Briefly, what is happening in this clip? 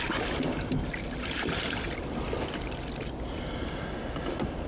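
Handling noises in a small boat while a pike is unhooked in a landing net: scattered knocks and short rustles of the net and boat.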